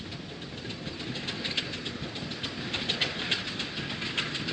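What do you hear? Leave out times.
BR Standard Class 5 4-6-0 steam locomotive and its passenger coaches passing.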